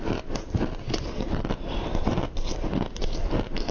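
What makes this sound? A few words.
ice crunching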